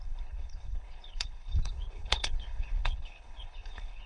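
Wind rumbling on the microphone, with small birds chirping faintly throughout and a handful of sharp clicks, two of them close together in the middle.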